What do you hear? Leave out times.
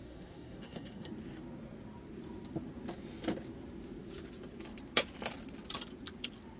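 Wood fire crackling: scattered sharp pops and clicks over a low steady background.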